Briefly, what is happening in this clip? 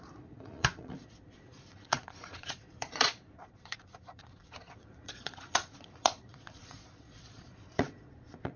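Irregular sharp plastic clicks and light handling noise as two AAA batteries are fitted into a Buzz TV BT400 remote's battery compartment and its buttons are pressed.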